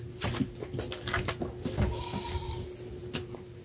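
Handling noises from opened cacao pods: scattered soft clicks and knocks as the pods are held and moved, with one sharp knock near the end, the loudest sound, as a pod is brought up to the mouth.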